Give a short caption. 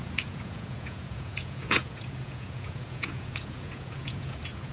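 Chewing and mouth clicks of a person eating rice and fish curry by hand, with scattered soft clicks and a few louder smacks. A low steady hum runs underneath.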